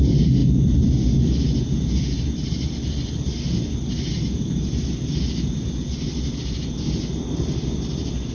Soundscapes > Nature
STORM-Samsung Galaxy Smartphone, CU Thunderstorm, Crackle, Boom, Rumble, Distant Bugs Nicholas Judy TDC
Thunderstorm crackling, booming and rumbling with night insect noises.
crackle, bugs, night, noise, Phone-recording, insect, thunderstorm, rumble, thunder, boom